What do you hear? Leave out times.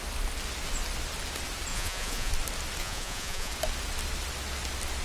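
Steady, even hiss with a low hum underneath and a few faint, scattered ticks, picked up by a trail camera's microphone.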